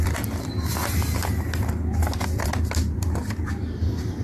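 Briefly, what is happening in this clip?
Sheets of paper being handled and pressed down over a panel: crinkling and crackling with scattered sharp clicks and taps.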